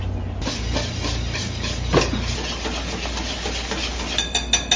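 Wire whisk beating a thin milk-and-instant-pudding mixture in a bowl by hand, a quick steady run of strokes, with a few sharp clicks near the end.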